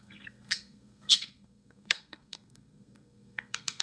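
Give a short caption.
Budgerigar chattering and chirping.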